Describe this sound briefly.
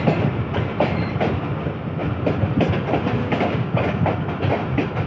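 Passenger train running on the track, its wheels clattering steadily over the rail joints with a continuous rolling rumble, heard from on board a coach as it nears the station.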